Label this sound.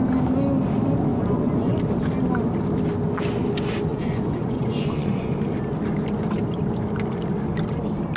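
background hum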